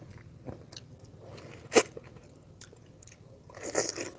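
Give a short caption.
Close-up wet biting, sucking and chewing of ripe mango flesh, with scattered short smacks and clicks.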